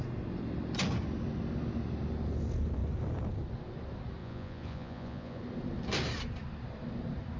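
Rooftop air-conditioning unit running with a steady low hum, broken by three short, loud rushes of noise: one at the start, one about a second later and one about six seconds in.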